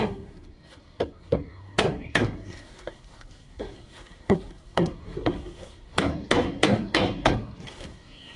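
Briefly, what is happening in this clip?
Hammer knocking on a wooden block held against a new steel rear wheel arch panel, tapping the panel up into place.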